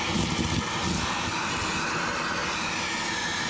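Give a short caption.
Vacuum cleaner running steadily with its nozzle in the bottom of a car door cavity, sucking up shattered side-window glass, with uneven low knocks.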